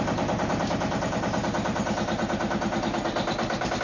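Lanz Bulldog tractor's single-cylinder two-stroke engine running, a fast, even beat of sharp firing knocks at a steady speed.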